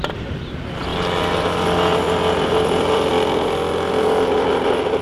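Petrol-engined vibratory plate compactor running as it tamps a fresh asphalt pothole patch: a steady mechanical drone that comes in about half a second in. A single short knock sounds just before it.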